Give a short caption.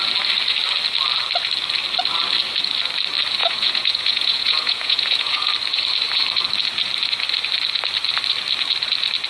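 Sugar gliders resting in a fleece pouch making their contented sounds: a steady, fast crackle of tiny clicks, with a few faint short squeaks.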